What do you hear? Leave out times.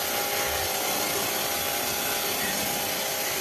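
Kärcher K5 pressure washer with a wet sandblasting kit running: a steady hiss of water and abrasive sand jetting against a metal pot, stripping oil paint and varnish, over the steady hum of the washer's motor and pump.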